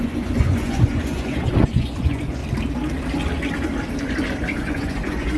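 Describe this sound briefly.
Water pouring steadily from small pipe spouts and splashing into a backyard fish pond.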